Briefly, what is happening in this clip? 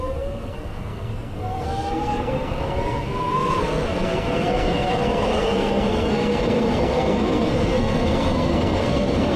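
Melbourne Metro suburban electric train running past.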